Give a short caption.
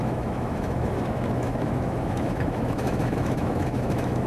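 Jeep driving on a snow-packed road, heard from inside the cabin: a steady engine hum over tyre and road noise.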